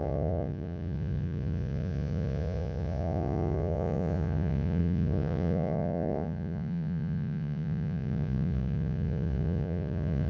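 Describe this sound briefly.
Motorcycle engine running under way.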